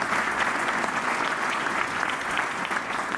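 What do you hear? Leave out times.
Audience applauding.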